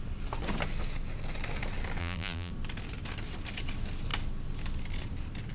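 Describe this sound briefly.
Scissors snipping around painted paper circles, a few sharp snips at irregular intervals, with paper rustling as the sheet is turned. A steady low hum runs underneath.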